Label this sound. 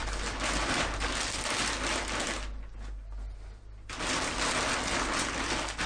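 plastic bag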